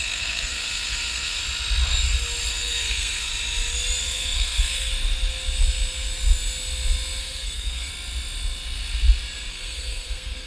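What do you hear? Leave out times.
E-flite Blade 300 CFX electric RC helicopter in flight: a steady high whine from its brushless motor and rotors.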